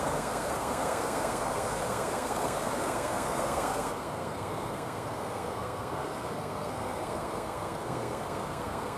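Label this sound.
river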